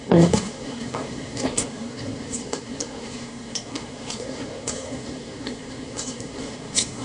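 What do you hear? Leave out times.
Hand-eating at a table.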